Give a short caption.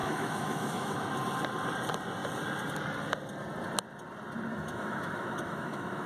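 Car engine running steadily, heard from inside the vehicle's cabin.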